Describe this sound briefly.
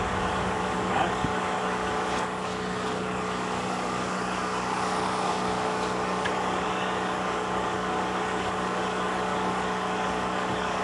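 An engine running steadily at a constant speed.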